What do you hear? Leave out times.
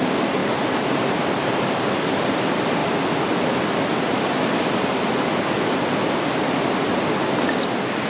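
Steady rushing of river water pouring over a low waterfall and across rock shoals.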